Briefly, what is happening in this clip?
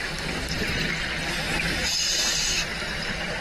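Scuba diver breathing through a regulator, heard underwater.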